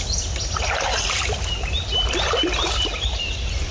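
Water splashing and sloshing as a striped bass held in shallow river water is revived and kicks free, with the heaviest splashing about a second in.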